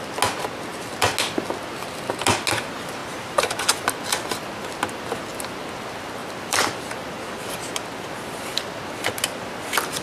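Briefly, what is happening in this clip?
Irregular sharp plastic clicks and snaps as the keyboard palm-rest deck of an HP Envy x360 laptop is unclipped and lifted off its base, and its ribbon-cable connectors are worked loose.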